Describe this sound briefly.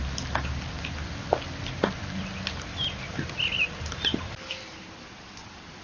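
Steady rain falling, with scattered taps of raindrops dripping close by and a few short bird chirps.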